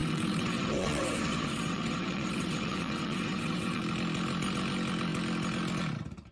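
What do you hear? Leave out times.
Stihl MS660 two-stroke chainsaw, its clutch just fitted with new springs, running at idle as a test.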